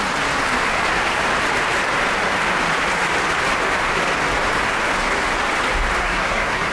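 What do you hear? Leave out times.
Concert-hall audience applauding.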